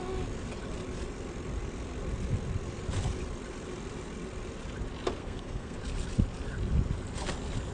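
Steady low rumble and wind noise from a YouBike rental bicycle rolling along a paved path, with a few scattered clicks and rattles from the bike.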